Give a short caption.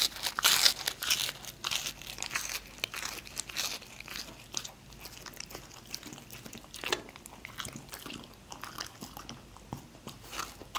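A dog crunching and chewing peanut butter toast.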